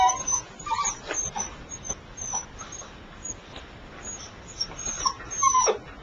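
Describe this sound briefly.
Young Airedale terrier puppies whining and squeaking in many short, high-pitched cries, with scattered small clicks.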